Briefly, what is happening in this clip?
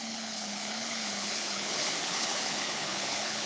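Turbocharged diesel engine of an International 966 Pro Stock pulling tractor at full power during a pull.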